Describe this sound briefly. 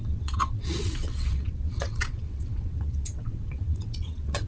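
Eating a yogurt and berry parfait with a metal spoon from a plastic cup: irregular clicks and scrapes of the spoon against the cup and teeth, with soft wet chewing and mouth sounds. A steady low hum runs underneath.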